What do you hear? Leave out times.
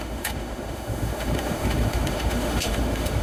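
Three sharp clicks as a clipboard is levered against the metal crown cap of a glass Coke bottle and slips off it.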